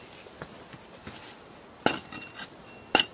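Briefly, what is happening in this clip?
About six sharp metallic clinks, each with a brief ringing tone, spaced irregularly, as hard metal objects knock together.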